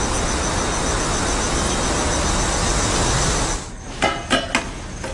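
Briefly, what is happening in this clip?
Night ambience of crickets chirping in a steady, evenly pulsing high trill over a soft hiss.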